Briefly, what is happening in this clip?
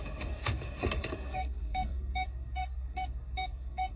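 The 3.5 L twin-turbo V6 of a Ford F-150 idles with a steady low hum.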